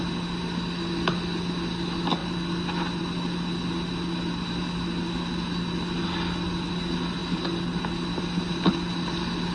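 Steady electrical hum and hiss from an old video recording, with a few faint clicks about a second, two seconds and nine seconds in.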